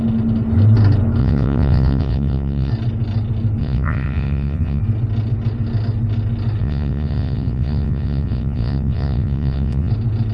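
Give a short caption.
Old pickup truck's engine running steadily while driving, heard from inside the cab.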